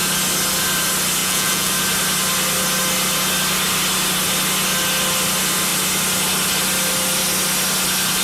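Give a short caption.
Circular sawmill running: the big circular head saw and its power drive give a steady droning hum under a hiss.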